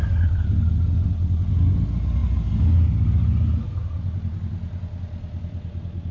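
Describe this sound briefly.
Mercedes E63 AMG's twin-turbo V8, breathing through aftermarket downpipes, a custom X-pipe and exhaust cutouts, running and pulling hard several times, its deep exhaust note swelling and easing.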